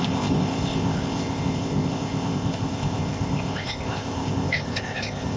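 Steady low hum and rumble with no clear source, with a few faint high squeaks or chirps about four to five seconds in.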